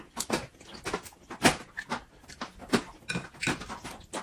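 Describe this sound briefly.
Close-miked mukbang eating sounds: wet chewing and smacking, slurping of food drawn from a bowl with chopsticks, and clicks of chopsticks against the bowl. The sounds come as a dense run of sharp clicks, with louder slurps several times.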